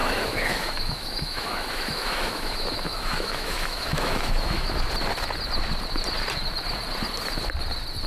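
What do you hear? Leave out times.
A steady, high-pitched chorus of crickets, with irregular footsteps swishing through tall dry grass.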